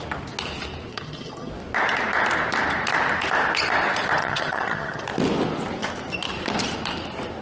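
Table tennis ball bounced repeatedly on the table before a serve: short sharp pings, about two or three a second and loudest through the middle stretch, over a wash of hall noise and voices.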